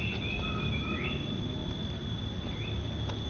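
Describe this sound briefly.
Steady, high-pitched insect whine, the 'nging' of a wild animal that makes the surroundings noisy.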